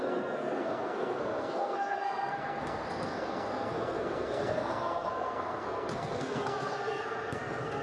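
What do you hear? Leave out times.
Futsal ball being kicked and bouncing on a hard sports-hall floor: several sharp impacts.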